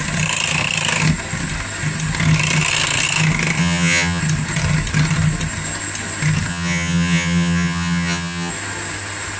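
Electric hand mixer running, its beaters whipping cheesecake batter in a stainless steel bowl: a steady motor hum and whine with a pulsing churn. It gets quieter about eight seconds in.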